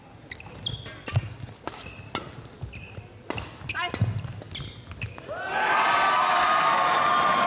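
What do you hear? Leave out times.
A badminton rally.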